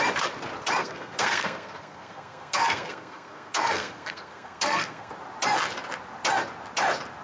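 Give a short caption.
Lowrider hydraulic pump on a 1979 Chevrolet Caprice running in about fifteen short, irregular bursts as the switch is tapped, lifting the front end to full lockup on extended ball joints.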